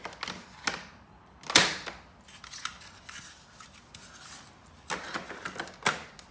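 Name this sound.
vacuum filter housing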